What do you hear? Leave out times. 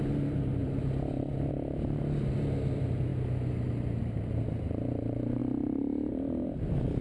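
KTM 690 SMC R supermoto's single-cylinder engine under way, revving up and easing off several times as the bike accelerates and backs off, with the pitch climbing in long rises late on.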